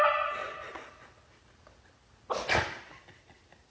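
A toy Australian Shepherd's howl into a karaoke microphone ending, its pitched tone fading out over about the first second. Then quiet, broken about two and a half seconds in by one brief double sound.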